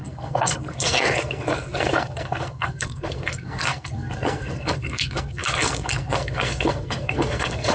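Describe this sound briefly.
Close-miked ASMR eating of rice and spicy pork ribs by hand: chewing, biting and wet mouth smacks coming as many irregular sharp clicks, over a steady low hum.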